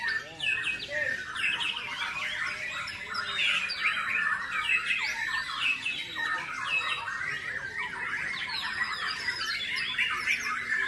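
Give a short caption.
Many caged white-rumped shamas (murai batu) singing at once: a dense, unbroken mix of whistles, rapid trills and harsh squawks with no pause.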